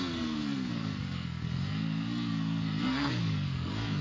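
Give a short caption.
Yamaha YZ250FX four-stroke single-cylinder dirt bike engine under way on a trail, revving up and down over and over as the throttle is opened and rolled off.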